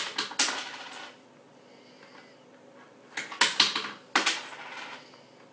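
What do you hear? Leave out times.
Coins rattling in a money box.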